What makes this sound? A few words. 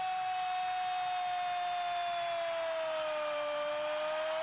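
commentator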